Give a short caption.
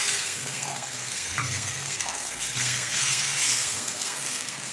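Thin rava dosa batter sizzling on a hot, oiled dosa tawa as it is poured on from a ladle.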